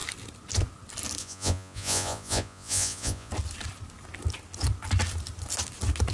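Orange foam-bead slime (floam) being kneaded and pressed by hand: irregular crunchy crackles and pops from the foam beads, with soft squishes and low thuds as the slime is pressed down.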